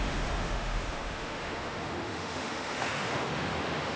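Turbulent white water rushing, a steady dense noise with a deep rumble underneath.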